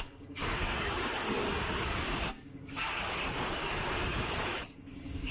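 Hissing from a high-pressure spray gun working on the tractor, in long blasts with three short breaks where the trigger is released.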